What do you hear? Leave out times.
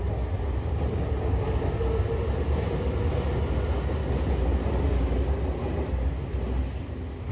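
A Semboku Rapid Railway 5000 series electric train (set 5501F, with renewed traction equipment) pulling out and accelerating.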